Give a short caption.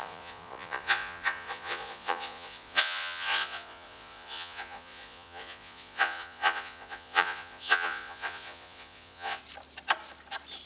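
Hand tool with an M5 hex bit undoing the bolts of the upper timing-belt cover: sharp metal clicks, some in quick runs, and scattered knocks and clinks, over a steady low hum.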